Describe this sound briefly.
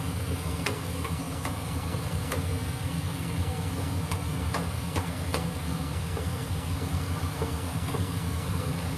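Kitchen exhaust fan running with a steady, loud low hum. A wooden spatula clicks and scrapes against a nonstick frying pan now and then.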